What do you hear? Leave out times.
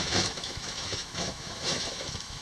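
Footsteps on the loose rock and gravel floor of a mine drift, an irregular run of crunches, scuffs and small clicks from two people walking.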